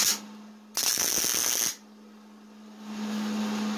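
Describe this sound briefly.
A small motorised tool with a solid diamond bit runs steadily, grinding the glass wire channel of a crystal chandelier arm back round, with a scratchy grinding sound and scattered clicks.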